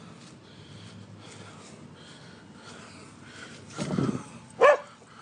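Dogs barking repeatedly beyond a wooden fence, about two barks a second. Near the end come a short low rough burst and then one loud, sharp bark.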